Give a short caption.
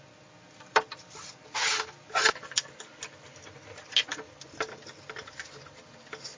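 A plastic tub is set down and slid on a wooden tabletop.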